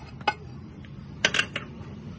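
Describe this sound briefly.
Irregular light clinks and taps of hard snail shells and dishware as a plate of fried snails is handled. Some of the clinks ring briefly.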